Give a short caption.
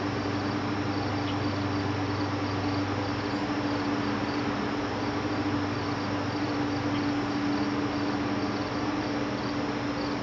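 Crickets chirping in a steady, fast pulsing trill, over a constant low hum.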